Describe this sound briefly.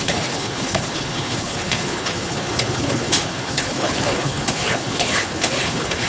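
Liver and tomato pieces sizzling steadily in oil on a large flat steel tawa, while a metal spatula stirs and scrapes them, clacking against the griddle in sharp, irregular clicks.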